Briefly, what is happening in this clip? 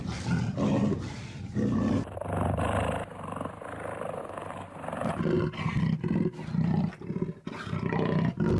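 Big cat vocalisations, cut together: a long roar falling in pitch.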